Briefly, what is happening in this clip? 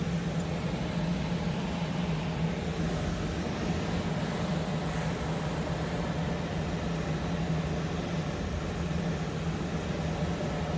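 Steady drone of the tow plane's engine and propeller, heard from inside the glider's cockpit during an aerotow takeoff, with rushing air and rumble as the glider rolls over grass and lifts off.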